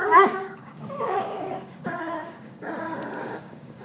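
Two puppies play-fighting, giving a run of high-pitched growls and whines, about four in a row, the first the loudest.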